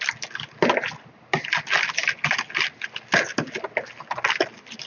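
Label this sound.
fork in bowl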